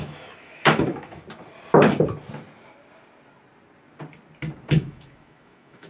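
Sharp clicks and knocks of a tire pressure gauge being poked into and pulled back out of a shower valve's stem opening, to seat its spring and gasket. The loudest knock comes about one and a half seconds in, and a quick group of three comes near five seconds.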